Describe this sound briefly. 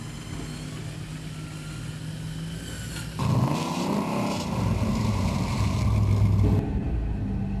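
Off-road Jeep engines running and pulling on a snowy trail climb, the sound changing abruptly several times.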